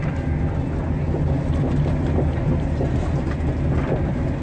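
Steady low rumble and hum of an express train running, heard inside the passenger carriage, with faint knocks here and there.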